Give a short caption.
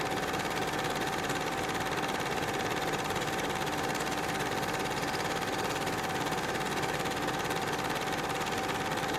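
Cine film projector running: a steady mechanical whir and clatter with a constant humming tone, unchanging throughout.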